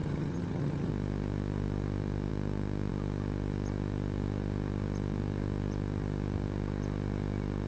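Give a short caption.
Steady electrical hum, a stack of even low tones that does not change, with faint scattered ticks above it.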